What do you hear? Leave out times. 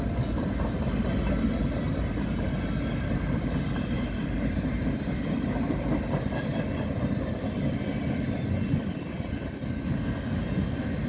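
Freight locomotive air horn sounding its crossing pattern.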